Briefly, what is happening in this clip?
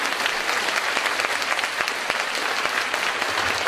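Theatre audience applauding steadily, a dense even clapping that continues throughout.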